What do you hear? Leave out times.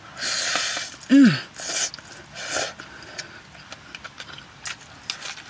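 Noodles being slurped off a fork in a few quick sucking bursts.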